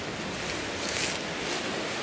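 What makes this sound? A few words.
tent fabric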